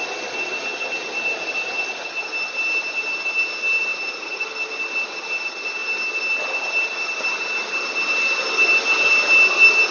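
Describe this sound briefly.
Backpack vacuum cleaner running, a steady high-pitched motor whine over rushing air.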